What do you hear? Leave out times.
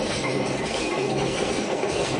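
Temple aarti bells and percussion clanging continuously in a fast, steady rhythm, with metallic ringing over a dense clatter.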